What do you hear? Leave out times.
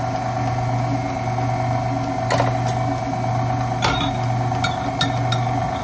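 KitchenAid Artisan stand mixer motor starting up and running steadily with its wire whisk, beating flour into a cake batter in the stainless steel bowl. There is a steady hum.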